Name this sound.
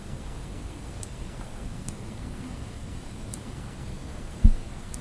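computer mouse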